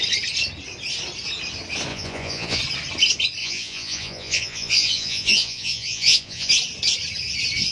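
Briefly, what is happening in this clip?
A crowd of caged lovebirds chattering all at once: a dense, continuous, high-pitched chirping with no pause.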